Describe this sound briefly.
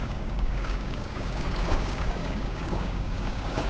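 Wind buffeting the microphone with a steady low rumble, and sea water washing against jetty rocks, with a few faint clicks scattered through.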